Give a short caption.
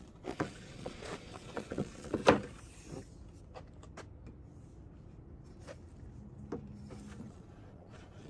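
Handling noises from a homemade cable-stripping jig clamped in a bench vise.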